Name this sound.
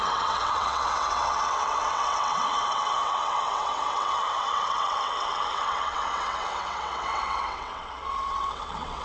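RC truck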